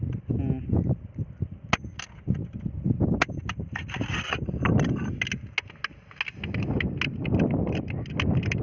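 Irregular sharp taps and knocks of a flat metal blade being worked through a thin tin sheet against a rock, cutting it into shape.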